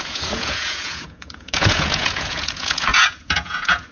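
Clear plastic bag crinkling and white plastic model-kit parts trees rattling and clicking as they are handled and set down, with a short lull a little over a second in.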